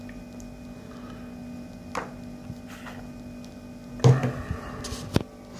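Scattered handling knocks and clicks as a phone and its USB cable are handled and connected to a laptop, the loudest a knock a little past three and a half seconds in, then a sharp click of a computer mouse, over a steady electrical hum.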